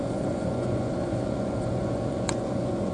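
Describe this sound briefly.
Steady mechanical drone of a running motor, made of several held tones.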